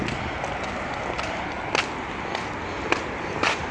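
Footsteps on brick paving, about five scattered steps, over a steady outdoor background hum.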